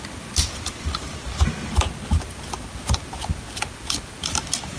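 Scattered small, sharp clicks and taps from working small screws out of a PS3 Eye camera's plastic housing, with one louder click about half a second in.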